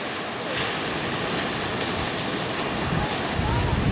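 Ocean surf breaking and washing in along the beach, with wind rumbling on the microphone that grows heavier about three and a half seconds in.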